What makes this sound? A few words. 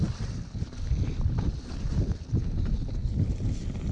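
bicycle brakes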